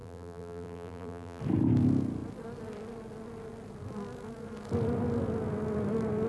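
A swarm of agitated honeybees buzzing in a steady, wavering drone around a raided hive. A brief louder low sound comes about two seconds in.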